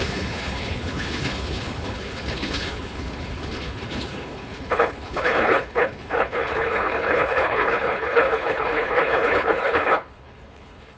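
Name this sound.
freight train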